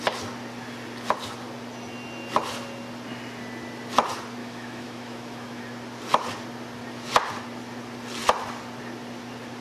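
Kitchen knife cutting an onion on a wooden cutting board: seven single chops, about a second apart.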